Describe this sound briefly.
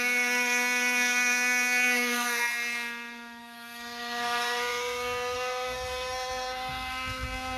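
Torpedo 19 two-stroke glow engine on a free-flight model airplane running flat out, a steady high-pitched buzz rich in overtones.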